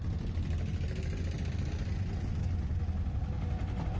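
Auto-rickshaw engine running with a steady low drone, heard from inside the open cabin while riding in street traffic.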